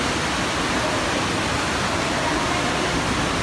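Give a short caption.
Steady rushing of falling water, with faint voices in the background.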